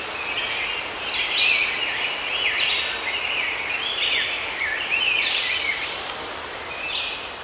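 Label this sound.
bird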